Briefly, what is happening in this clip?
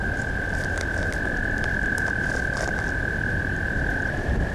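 A chorus of toads trilling: long, steady trills overlapping without a break, the pitch stepping slightly as one caller takes over from another.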